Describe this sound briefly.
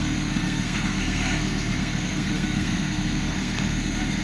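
A steady, low, engine-like mechanical hum at an even level.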